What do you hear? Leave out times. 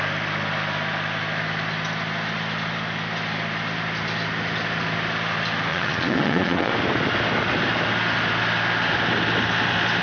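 Steady engine drone with wind and road rush from vehicles on the move.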